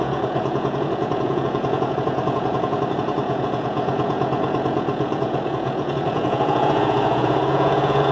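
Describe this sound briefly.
Ryobi BP42 backpack blower's two-stroke engine and fan running on choke, with both carburetor mixture screws set 1.5 turns out.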